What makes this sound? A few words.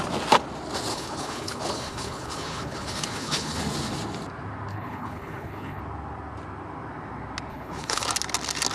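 plastic bag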